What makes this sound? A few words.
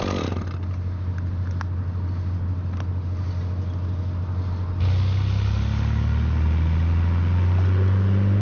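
engine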